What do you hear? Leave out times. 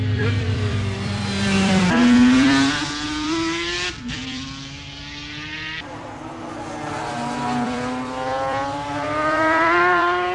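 500cc two-stroke Grand Prix racing motorcycle engines at full throttle, the pitch climbing through each gear and dropping back at every shift.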